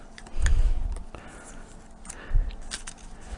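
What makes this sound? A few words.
paper backing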